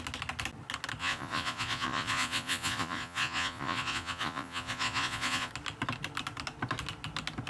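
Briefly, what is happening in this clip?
Dareu Z82 mechanical keyboard with Dareu Blue Sky V2 switches and round keycaps being typed on fast and without pause: a dense, steady stream of keystroke clacks.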